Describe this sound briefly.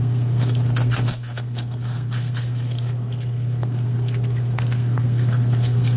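Metal parts of a U-matic video head drum clicking, knocking and scraping against each other as they are twisted and worked apart by hand, a tight fit.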